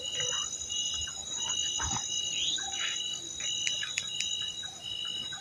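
Night insect chorus, crickets or katydids: a steady high trill under a higher-pitched chirp repeating a little more often than once a second, with faint rustles and a few light clicks.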